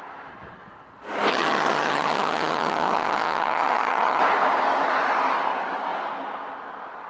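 2018 Porsche Cayenne Turbo, with its twin-turbo V8, passing at speed: a sudden loud rush of tyre and engine noise about a second in that slowly fades as the SUV drives away.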